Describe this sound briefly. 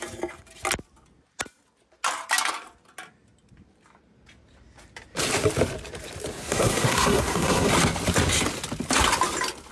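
Trash being rummaged through in a plastic wheelie bin: plastic packaging and bags rustling and crinkling, with small clinks and knocks.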